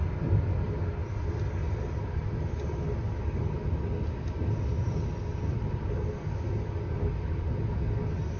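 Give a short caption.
Steady low rumble of the Sunrise Express sleeper train running, heard from inside a compartment.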